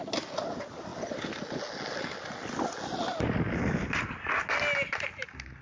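Skateboard wheels rolling on a concrete skatepark floor, growing louder a little past halfway, then several sharp clacks of the board against the concrete in the second half.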